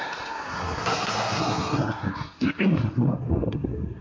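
A car driving past on the road, its noise swelling and fading over about two seconds, followed by a man's voice near the end.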